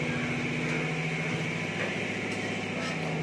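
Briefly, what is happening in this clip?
A steady low motor hum with a fine, rapid pulse.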